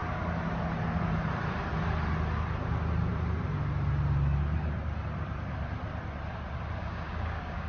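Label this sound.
rumble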